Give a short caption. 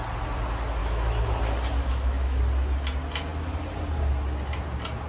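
50-inch Casablanca Delta II ceiling fan running at speed on its Samsung K55 motor, fitted with new bearings. Its moving air gives a steady, fluctuating low rumble, with a few faint clicks.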